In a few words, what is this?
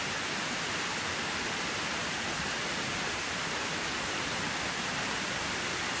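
background hiss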